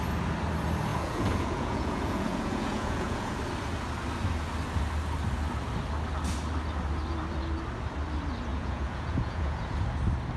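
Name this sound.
car horn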